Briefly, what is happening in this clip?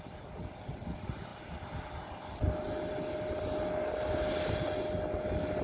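Steady whine from an Airbus A350 jet airliner.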